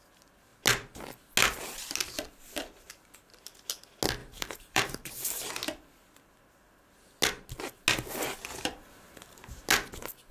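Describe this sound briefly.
Big felt-tip markers scribbling across paper in short scratchy strokes.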